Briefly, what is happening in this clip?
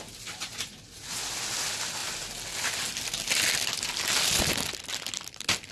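Plastic wrapping on a bunch of artificial flowers crinkling as it is handled close to the microphone.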